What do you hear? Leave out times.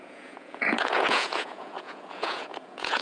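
Handling noise on the recording device's microphone.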